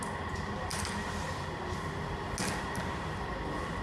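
Small wooden stamp-game tiles clicking as they are handled and dropped back into their wooden box: two sharp clicks about a second and a half apart, with a few fainter taps, over a quiet room hum.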